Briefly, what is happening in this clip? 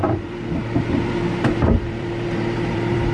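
Plywood lid piece knocking a few times against the water tank as it is set into place.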